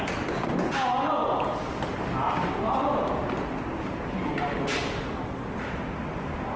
嘉天宮, Sanchong Dist., New Taipei City - In front of the temple
In front of the temple, Traffic Sound
Sony Hi-MD MZ-RH1 +Sony ECM-MS907
New Taipei City, Taiwan, 10 February 2012, ~13:00